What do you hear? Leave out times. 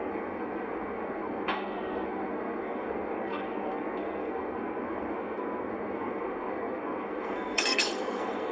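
Diesel locomotive idling close by, a steady drone.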